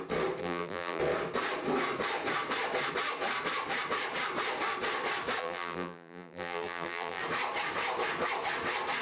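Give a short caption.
Backsaw cutting across the grain of a pine board, sawing the wall of a dado by hand, in quick, even back-and-forth strokes.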